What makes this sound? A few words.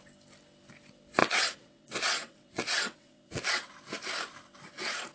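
knife chopping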